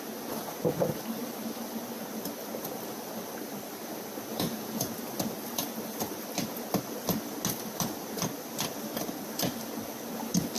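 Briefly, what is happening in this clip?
Hand digging of gravel at the base of a creek bank.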